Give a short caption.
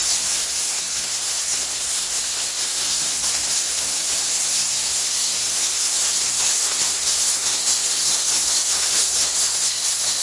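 Bundle of dried palm leaves swished and shaken, a steady dry rustling hiss that slowly grows louder.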